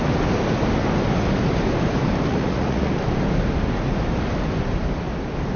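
Ocean wind and surf ambience: a steady, dense rush of wind and waves, heavy in the low end, beginning to fade out near the end.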